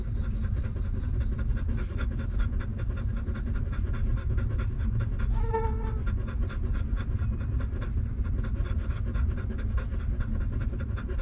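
Mother dog panting fast and steadily, close by, with a single short whimper about halfway through.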